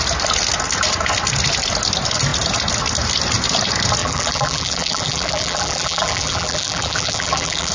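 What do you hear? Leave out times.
Spring water trickling and splashing steadily from a hose among rocks, a continuous light patter of running and dripping water.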